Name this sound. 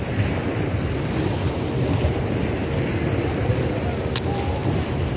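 wind and water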